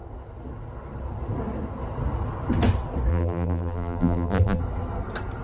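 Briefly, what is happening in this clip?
Steady low rumble of the moving train, with a restroom door being opened by hand.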